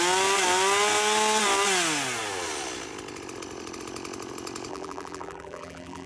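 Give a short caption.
Two-stroke STIHL chainsaw being pull-started.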